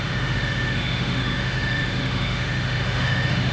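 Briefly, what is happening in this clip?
Engine of a tracked 2005 Argo 6x6 running steadily while the machine drives over snow, heard from on board, with a steady high whine over the engine note.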